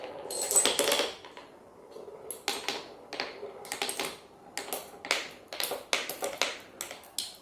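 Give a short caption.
Small marbles drop and roll down a board of wooden slats, making irregular clicks and short clatters.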